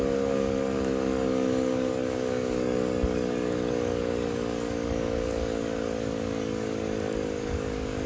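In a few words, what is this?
siren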